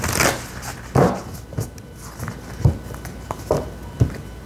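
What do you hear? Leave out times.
A deck of oracle cards being shuffled and handled.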